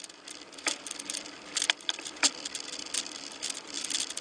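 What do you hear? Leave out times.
Bicycle ridden along a tarmac road, seen from its own mounted camera: many sharp rattling clicks from the bike over the road surface over steady road noise. Several passing cars swell up and fade away.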